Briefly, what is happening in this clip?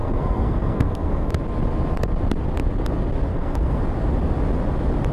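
KTM Duke 390 motorcycle riding at speed: a steady, loud rush of wind and engine noise on the rider's microphone.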